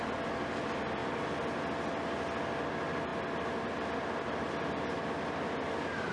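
CAT 374F demolition excavator's Cat C15 ACERT diesel engine running steadily at working speed, with a single knock near the end.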